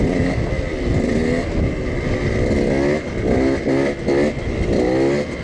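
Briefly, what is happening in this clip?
KTM EXC 125 two-stroke dirt bike engine revving hard under throttle while the bike is held up in a wheelie.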